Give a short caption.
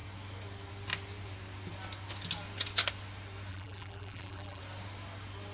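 A few small clicks and taps of hand tools and plastic laptop parts as the underside of a Dell Latitude E7440 is worked on.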